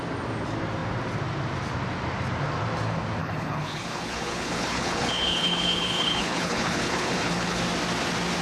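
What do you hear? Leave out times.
Steady vehicle rumble and rolling noise with a low, steady hum.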